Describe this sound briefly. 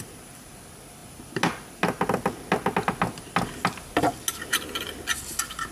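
Metal tweezers clicking and tapping against the JBL Go 2 speaker's plastic housing while a small microphone in its rubber seal is pushed into place.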